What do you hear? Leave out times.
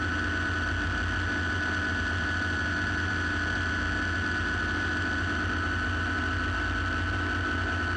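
Light turbine helicopter running steadily, heard from inside the cockpit: a high, steady turbine whine over a low drone, holding constant throughout.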